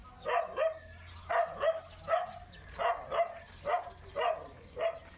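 A dog barking over and over, about two barks a second, often in pairs.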